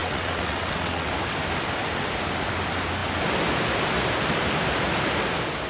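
Rushing water of a small waterfall and whitewater cascade pouring over rock, a steady hiss. It gets a little louder just past halfway, then begins to fade at the very end.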